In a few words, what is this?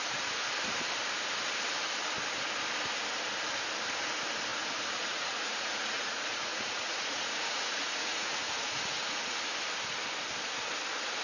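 ocean waves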